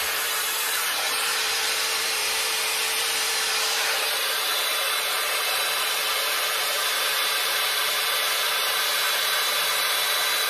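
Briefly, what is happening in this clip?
BaByliss hot air brush (dry-and-style air styler) running steadily: a constant rush of blown air with a steady motor hum.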